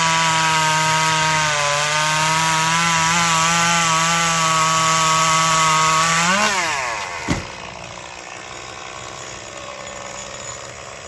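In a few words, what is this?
chainsaw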